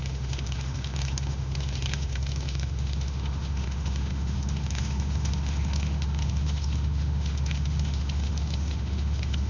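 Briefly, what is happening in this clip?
Fish frying in a pan over a small wood fire: a hissing sizzle with fine crackles, over a steady low rumble.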